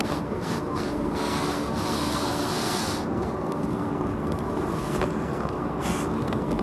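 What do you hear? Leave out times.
Steady room hum with a few soft rustles and clicks.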